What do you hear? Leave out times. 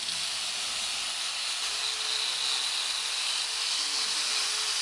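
Handheld angle grinder with a sanding disc running against a cast-metal sculpture.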